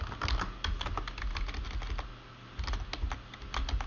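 Computer keyboard typing: irregular runs of keystroke clicks, with a short pause about halfway through.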